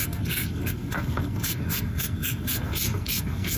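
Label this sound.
sponge brush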